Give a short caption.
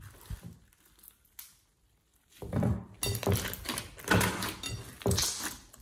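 A large mass of slime being squeezed, kneaded and stretched by hand in a glass bowl: irregular wet squelches and clicks, coming in bursts with short quiet gaps.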